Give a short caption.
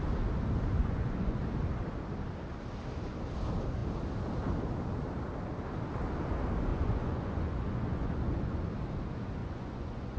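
Storm surf in gale winds: waves breaking and washing on the shore.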